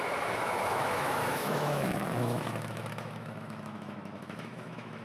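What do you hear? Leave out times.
Rally cars passing at full speed on a gravel stage, one after another, three loud passes in all. Between the peaks the engines rev up and down through quick gear changes.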